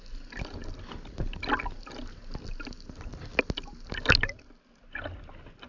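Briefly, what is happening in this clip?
Sea water sloshing and splashing around a speargun-mounted camera held at the surface as a spearfisher swims, with many short crackling clicks.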